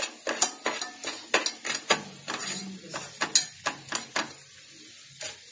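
A metal spoon scraping and clinking against a metal pot while stirring bubbling sugar syrup as it cooks toward caramel, over a faint sizzle from the syrup. The strokes come quickly, about three a second, then thin out to a few over the last two seconds.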